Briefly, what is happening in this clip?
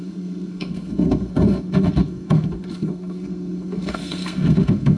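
Motorcycle saddlebag being fitted and latched onto its mounts: scattered knocks and clicks of the hard bag and its lock.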